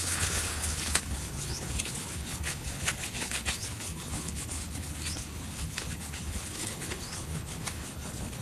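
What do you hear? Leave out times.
Small fire of dry twigs crackling as it catches, with scattered sharp snaps and pops.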